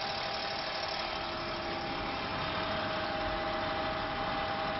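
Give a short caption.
High-pressure water-jetting pump unit, set to about 1000 bar, running steadily: a constant whine over machine noise.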